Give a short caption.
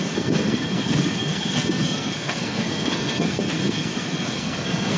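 Freight cars rolling past at close range.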